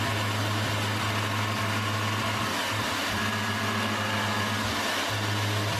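CNC milling machine spindle running with a half-inch end mill milling down a hardened rivet head on a differential ring gear: a steady low hum over a hiss, which dips briefly a couple of times.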